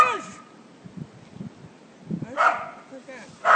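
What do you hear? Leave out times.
Kennel dogs barking on and off.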